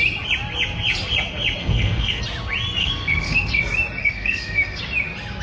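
Songbird chirping: a quick series of falling chirps, about three a second, that changes about halfway through into a run of short, even notes. A dull low thump about two seconds in.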